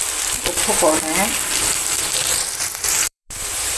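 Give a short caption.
Chopped onions, green chillies and curry leaves sizzling as they fry in oil in an aluminium kadai, a steady hiss.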